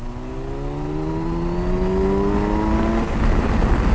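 Kawasaki Versys 1000's inline-four engine pulling hard under acceleration, its pitch rising steadily for about three seconds and then levelling off as rushing wind grows louder. The rider feels it is gutless at the bottom end when leaned on for power.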